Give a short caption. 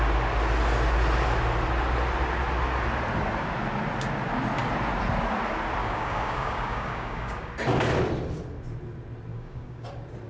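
Street traffic noise with a deep rumble comes in through the open elevator doors.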